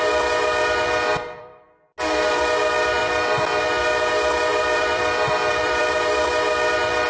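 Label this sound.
goal horn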